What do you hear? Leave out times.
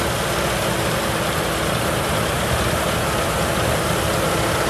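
Yanmar YH6115 rice combine harvester running steadily as it cuts and threshes rice: a diesel engine drone with steady whining tones from the machinery on top.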